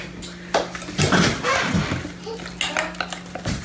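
A few light, scattered clinks and knocks of kitchen utensils and glassware, over a faint steady low hum.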